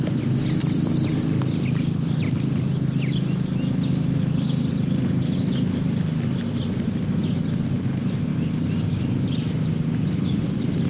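A steady low hum with small birds chirping again and again over it.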